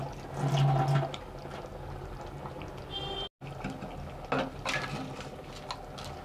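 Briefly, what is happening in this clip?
Whole crabs being put into a thick spicy gravy in a clay pot and stirred in: wet sloshing of the gravy with scattered knocks of shell and spoon against the pot, over a low steady hum.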